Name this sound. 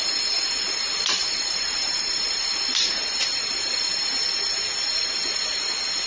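firewood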